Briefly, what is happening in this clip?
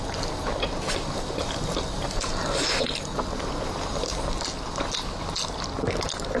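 Eating a braised pig's trotter: wet, sticky biting and chewing on the gelatinous skin and meat, with short sharp smacks and clicks scattered irregularly throughout.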